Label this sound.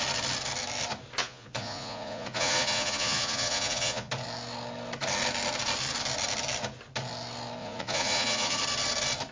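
printer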